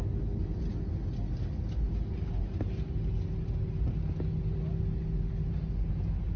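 Airbus A320 cabin noise from a window seat over the wing as the jet rolls along the ground after landing: a steady, loud engine and rolling rumble with a steady hum, and a few faint clicks.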